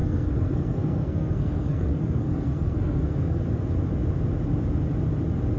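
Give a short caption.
Steady cabin rumble of a Boeing 767-300ER in flight: engine and airflow noise heard inside the passenger cabin, deep and unbroken.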